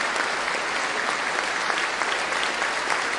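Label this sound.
audience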